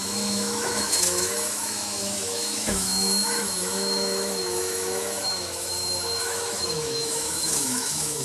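Upright vacuum cleaner running steadily, its motor note shifting a little as it is pushed back and forth.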